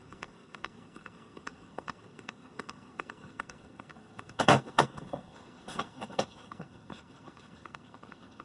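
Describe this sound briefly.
Low-temperature-differential Stirling engine running at about 295 RPM, its moving parts giving faint, rapid, light ticking.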